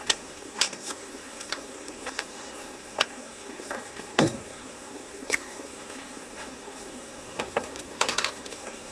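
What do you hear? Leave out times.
Bamboo poles and split bamboo slats clacking and knocking together in irregular sharp knocks as they are handled and laid into a lattice. A steady high-pitched tone runs underneath.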